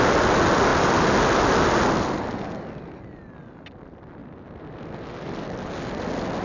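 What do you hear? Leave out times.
Onboard sound of a Multiplex Blizzard RC model plane: the motor and propeller run loud with a steady whine.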